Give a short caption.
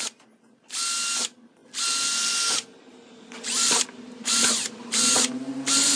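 Cordless drill run in short trigger bursts, boring holes through a hand-held disc, with a faint motor whine in each burst.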